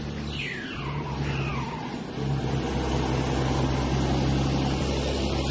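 Road vehicle engine running with tyre and road noise that swells about two seconds in as traffic draws near. Near the start, two short high whistles fall in pitch one after the other.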